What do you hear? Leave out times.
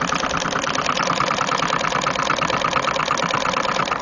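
Antique Willcox & Gibbs chain-stitch sewing machine, turned by hand, stitching.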